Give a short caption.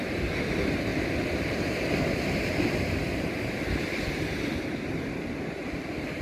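Sea surf washing against a rocky shore: a steady rush of waves that swells and eases, with wind buffeting the microphone in low gusts.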